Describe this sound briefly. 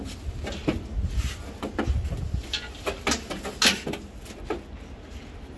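A big goat stepping onto a livestock weighing platform: irregular knocks and clatter from its hooves and the metal rails, with low thumps.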